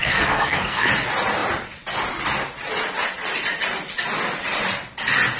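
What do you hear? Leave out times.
Steel trowel scraping and knocking through wet gravel concrete as it is spread over a table form: a long run of irregular scrapes and knocks.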